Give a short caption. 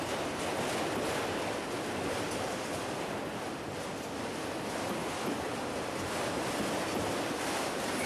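A freight train of autorack cars rolling past: a steady, loud rush and rumble of steel wheels on rail.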